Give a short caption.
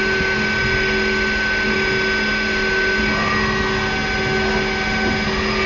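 Colchester Tornado T4 CNC lathe's spindle spinning up.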